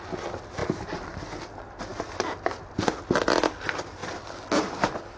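Plastic mailer bag crinkling and rustling as it is pulled off a hard-shell zippered case, with irregular knocks and clicks of handling. A sharp knock near the end, the loudest sound, as the case is set down on the table.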